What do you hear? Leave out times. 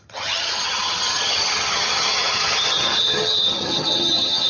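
Cordless drill spinning an abrasive bit against the cut edge of a quartz countertop, grinding it clean and smooth.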